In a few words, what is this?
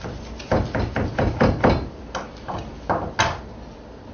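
plastic bag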